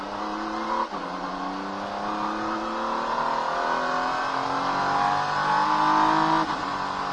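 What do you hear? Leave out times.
Acura NSX GT3 race car's twin-turbo V6 accelerating hard, heard from inside the cockpit.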